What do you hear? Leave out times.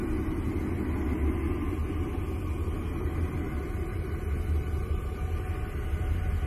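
Eerie space-sound drone presented as the sound of Uranus's moon Miranda: a steady deep rumble.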